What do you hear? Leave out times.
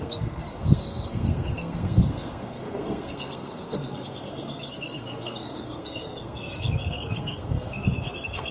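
Small songbirds chirping and twittering, with quick high tweets and short trills coming again and again.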